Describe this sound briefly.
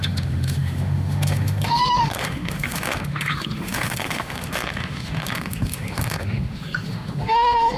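An animal calling five short, high times with a wavering pitch, over small clicks and rustles of a nylon cast net being handled.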